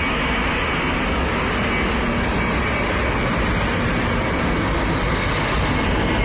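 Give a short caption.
Twin-engine widebody jet airliner's turbofan engines spooling up to takeoff thrust.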